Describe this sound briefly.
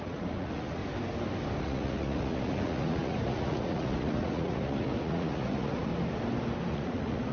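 Steady rushing noise of ocean surf on a beach.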